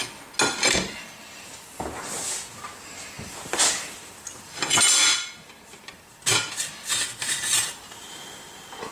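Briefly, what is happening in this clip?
Intermittent metallic clatter and rattling from the hot stainless-steel perforated drum of a small home coffee roaster being handled. There are short sharp clicks and a few longer rattles.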